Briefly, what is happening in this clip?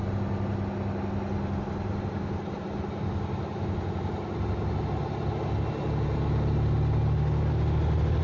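Semi truck's engine droning steadily, heard from inside the cab while driving.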